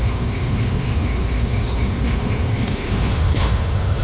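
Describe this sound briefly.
An insect calling in one steady, high-pitched trill.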